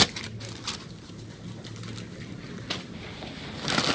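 Brief crinkle of a plastic-wrapped chocolate bar multipack being grabbed off a shelf. Then a quiet stretch with a low hum and a few faint clicks, and a crisp packet starts rustling as it is picked up near the end.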